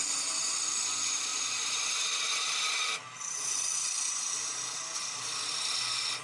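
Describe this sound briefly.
A hand-held turning chisel cutting into a spinning wooden vase on a lathe: a continuous scraping, shaving noise with many short cutting strokes over the running machine. The sound changes abruptly a couple of times.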